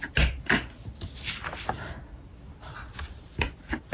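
Clear acrylic stamp block tapped onto an ink pad to ink up a rubber stamp: two sharp taps about half a second in and three more near the end, with light handling rustle between.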